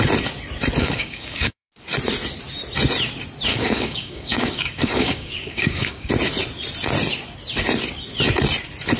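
Rustling and irregular sharp snaps and cracks of dry bamboo litter and stalks as bamboo shoots are pushed through and broken off by hand.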